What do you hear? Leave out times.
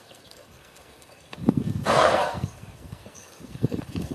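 Hoofbeats of a horse cantering on a sand arena footing.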